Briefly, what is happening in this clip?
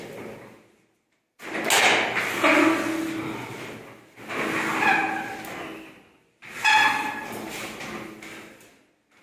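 Plaster being scraped and rubbed by hand on a ceiling moulding, with a few sharp knocks. The sound comes in short stretches broken by abrupt silences.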